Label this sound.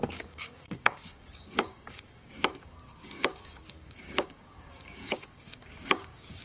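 vegetable shredder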